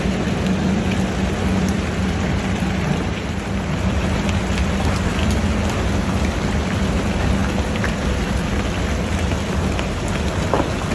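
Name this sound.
rain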